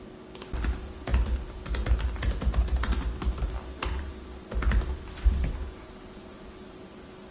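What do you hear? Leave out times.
Typing on a laptop keyboard.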